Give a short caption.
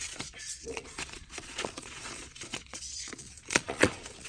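Reformed chalk blocks being crumbled and crushed by hand into loose powder. It is a continuous run of soft crunching and crackling, with irregular sharper snaps as pieces break.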